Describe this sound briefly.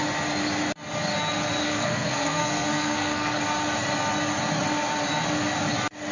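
Woodworking machinery running steadily: a constant rushing noise with a steady hum and whine.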